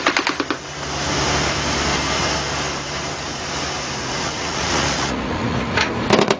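A rapid burst of machine-gun fire, about a dozen shots in under a second, then a boat engine running steadily under wind and water noise. Near the end comes a single shot and another short burst. This is live fire from a naval patrol boat into the sea near fishing boats.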